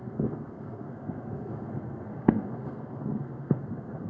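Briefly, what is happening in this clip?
Fireworks going off.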